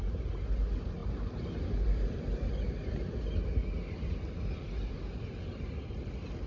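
Wind buffeting the microphone, a steady low rumble that rises and falls.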